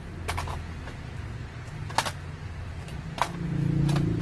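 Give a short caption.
Hands tearing rice cake into small pieces over an aluminium foil tray.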